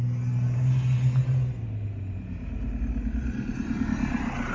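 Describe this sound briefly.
Off-road 4x4 vehicles driving slowly past one after another on a dirt track, engines running.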